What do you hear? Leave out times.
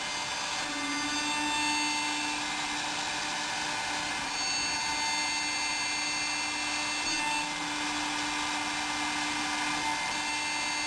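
CNC milling machine with a high-speed spindle and a small HSS end mill, milling aluminium under coolant spray. A steady whine of spindle and cutting runs throughout, with a lower hum that comes and goes.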